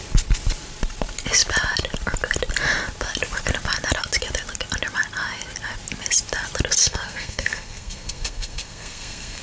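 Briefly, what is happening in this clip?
Close-miked ASMR whispering, with many small sharp clicks and taps from a makeup sponge being handled near the microphone.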